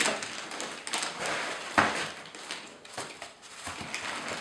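Packaging being handled: the plastic bag around an audio interface rustling and foam packing inserts rubbing in a cardboard box. Two sharp knocks, one just after the start and a louder one about two seconds in.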